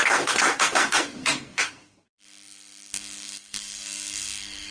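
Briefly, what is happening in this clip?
Small audience applauding.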